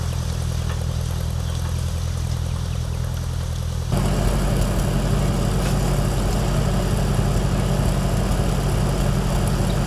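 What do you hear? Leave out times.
1955 Ford 650 tractor's four-cylinder gasoline engine working steadily while pulling a disc harrow through tilled garden soil.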